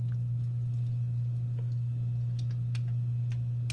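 Steady low electrical hum, one unchanging tone, with a few faint ticks and taps over it.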